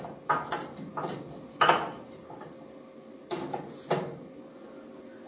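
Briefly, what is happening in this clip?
Short metal knocks and clicks, about seven, as the stator plate is handled and fitted onto a 1970s Ski-Doo Rotax snowmobile engine, over a faint steady hum.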